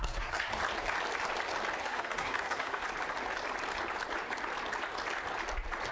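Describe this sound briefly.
Audience applauding.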